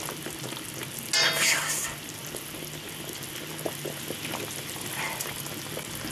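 Chicken pieces and onion rings boiling in a large steaming pot over a fire, a steady bubbling and hissing with a low hum underneath. About a second in, a short loud ringing sound cuts in and fades within half a second.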